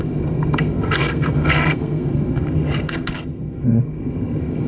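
A few light clicks and two short scratchy scraping sounds from hands handling small parts and cables on a workbench, over a low steady hum.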